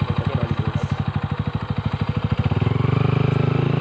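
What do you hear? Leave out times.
Motorcycle engine running at low revs with a rapid, even putter.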